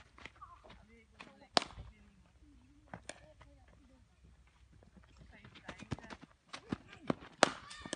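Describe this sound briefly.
Cricket net practice: sharp, irregular knocks of the ball being bowled and struck by the bat, over scattered background voices and a low steady rumble.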